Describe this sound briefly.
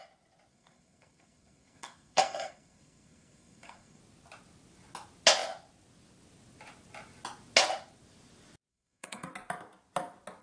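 Ping pong balls bouncing on hard surfaces and into a plastic cup: a string of sharp, separate ticks.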